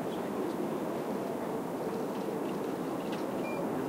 Diesel locomotive. Diesel shutdown.
Recorder: Tascam DR-40
Place: Omsk railway station.
Recorded at 2014-05-02.
locomotive, diesel-locomotive, railroad, field-recording, trains, rail, railway